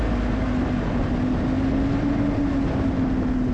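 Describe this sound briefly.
Ski-Doo 600 ACE snowmobile's three-cylinder four-stroke engine running at trail speed, its drone drifting gently up and down in pitch as the throttle changes, over a steady rush of noise.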